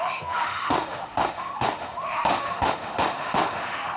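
Seven handgun shots fired in quick succession, about half a second apart, with a slightly longer gap after the third.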